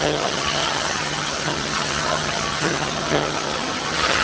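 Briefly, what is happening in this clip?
Steady hissing noise with a few short swishes.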